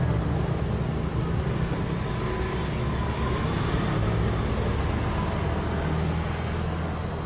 Xingzhu St., East Dist., Hsinchu City - Railways
In the railway level road, Traffic sound, Train traveling through
Zoom H2n MS+XY